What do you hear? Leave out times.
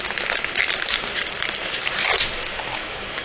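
A foil trading-card booster pack wrapper being torn open and crinkled in the hands, in a series of short crackling rips.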